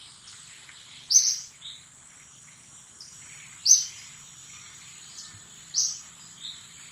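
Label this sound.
bird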